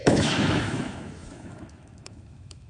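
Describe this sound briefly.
Festival-ball firework shell loaded upside down in a cardboard mortar tube going off: a sharp bang.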